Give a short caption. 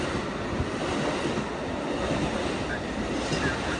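Amtrak Auto Train locomotive horn sounding several short blasts.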